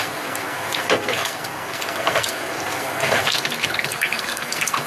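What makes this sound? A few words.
sink washing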